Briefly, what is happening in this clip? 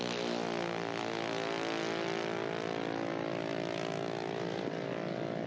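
Junior dragster engines running loudly and steadily at the drag strip.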